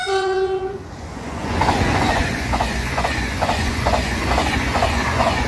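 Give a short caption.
Train horn sounding two short blasts.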